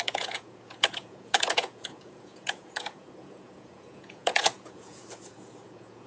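Computer keyboard being typed on: scattered keystroke clicks in short irregular clusters, stopping about four and a half seconds in.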